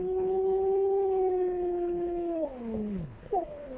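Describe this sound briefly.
Grey wolves howling.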